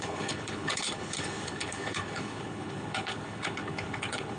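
Irregular sharp metallic clicks and taps as the nuts fixing an aluminium router-table fence to an Incra LS positioner are tightened. A cluster of several clicks comes near the end.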